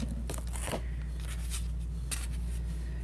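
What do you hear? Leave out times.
Paper cards being handled on a tabletop.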